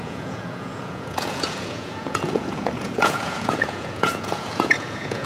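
Badminton rackets striking a shuttlecock in a singles rally: sharp hits about a second apart, starting about a second in, with the loudest two near the middle.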